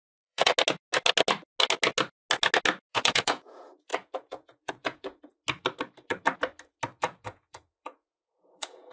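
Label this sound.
magnetic balls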